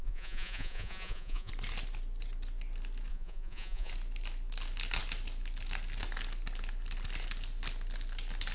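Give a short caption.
Clear plastic packaging bag crinkling and rustling without pause as hands handle a heavy metal water block inside it and work it out of the bag.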